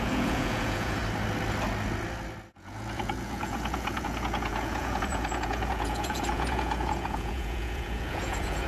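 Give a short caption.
Small bulldozer's diesel engine running steadily, with a knocking, clattering note.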